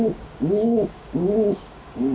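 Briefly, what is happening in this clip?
Pigeon cooing: a run of five short coos, each rising and falling in pitch.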